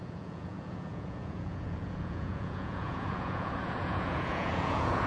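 Road traffic noise: a vehicle's tyre and engine sound growing steadily louder as it approaches.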